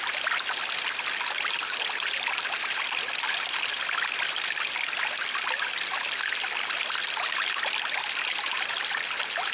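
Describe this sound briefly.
Garden pond water feature running: water spilling from a small upper basin into the pond and a bubbler fountain splashing, a steady trickling and splashing.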